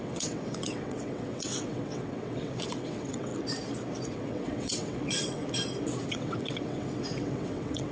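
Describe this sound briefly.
Close-up chewing and lip smacking of a person eating rice and chicken, with many short wet clicks over a steady low hum.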